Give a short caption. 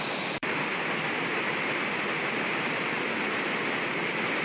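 Clark Fork River in spring flood, its fast, churning water rushing steadily past concrete bridge piers.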